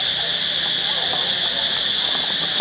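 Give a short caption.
Insects droning steadily at a high pitch.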